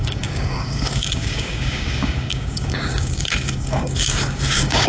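Scattered small clicks and crackles of handling as a bass is unhooked from a crankbait, the clicks coming more often and louder after about three seconds, over a low steady hum.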